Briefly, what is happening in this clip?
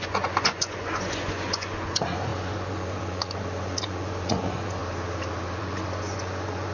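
Eating sounds.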